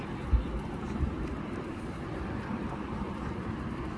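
Steady road-traffic noise from passing cars, with two brief low thumps about half a second and just over a second in.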